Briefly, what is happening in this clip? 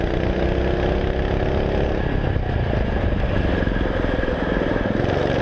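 Go-kart engine running hard, heard from on board. Its pitch climbs as the kart accelerates and drops away each time it lifts or brakes for a corner, several times over, with steady road and wind noise underneath.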